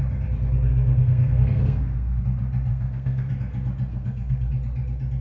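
A steady low rumble from a running engine, with a fast, even pulsing, a little louder about a second in.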